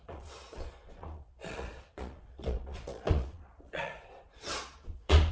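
Irregular thuds of hands and feet landing on the floor, with short noisy rushes of hard breathing, from a person doing burpees with push-ups and lunges. The loudest thud comes near the end.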